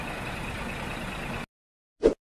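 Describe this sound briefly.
A steady hiss stops short.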